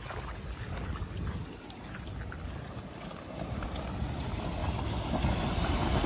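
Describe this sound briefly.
Mahindra Scorpio S11 SUV driving through a shallow river crossing, its wheels splashing through the water.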